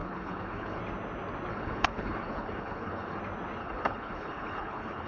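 Car driving on a winter road, heard from inside the cabin through a dashcam: steady engine and road noise, with a sharp click about one and a half seconds in and a fainter one about two seconds later.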